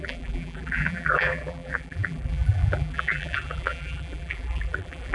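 Hard clay pot fragment being bitten and chewed: one sharp crack about a second in, then scattered small crunches and clicks as the pieces are chewed.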